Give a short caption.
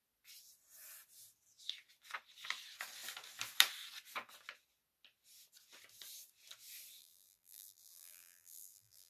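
A sheet of A4 paper being folded by hand on a wooden table: faint rustling, sliding and creasing in irregular bursts, with a few short, sharp clicks.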